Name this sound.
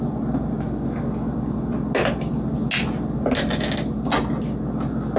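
measuring spoon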